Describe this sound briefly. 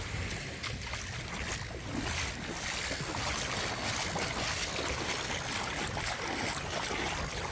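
Jet ski running over open water, heard mostly as wind rushing on the microphone with water splashing and spraying.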